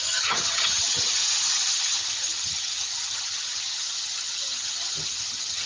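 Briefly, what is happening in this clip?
Pieces of daddies dough (chin chin) deep-frying in hot oil in a metal pot: a steady sizzle, with a few short scrapes as a metal slotted spoon stirs them.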